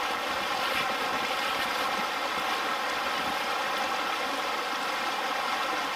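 A mountain river running steadily, an even rush of flowing water.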